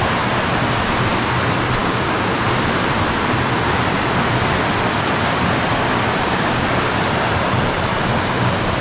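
Steady rush of flowing river water, an even hiss with no break.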